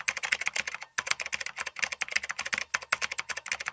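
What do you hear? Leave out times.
Typing on a laptop keyboard: a quick, uneven run of light key clicks.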